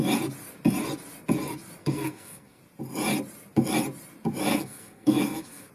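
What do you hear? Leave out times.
Sharpening stone on a guided-angle knife sharpener stroked along a bowie knife's steel edge.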